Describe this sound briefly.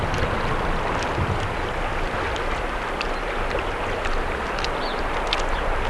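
Steady rush of river current, dotted with small splashes and drips as a steelhead is handled in a landing net in the shallow water.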